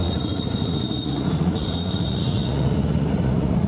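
Three-piston HTP pressure-washer pump, belt-driven by a single-phase electric motor, running steadily with the spray of its water jet, pressure turned down at the regulator valve. A dense even mechanical clatter with a thin high whine that comes and goes.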